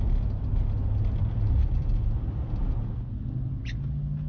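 Road and engine noise heard inside a pickup truck's cabin while driving on wet pavement: a steady low rumble. A steady low tone joins it late on, and there is one short click just before the end.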